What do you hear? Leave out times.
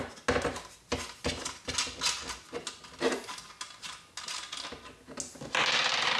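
Metal clinks and knocks from handling a partly dismantled steel-cased LiFePO4 battery and its parts.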